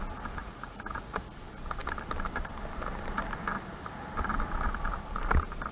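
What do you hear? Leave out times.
Mountain bike rattling down a rough gravel and dirt trail: a continuous fast clatter of tyres, chain and frame over stones, over a low rumble, with a few louder knocks.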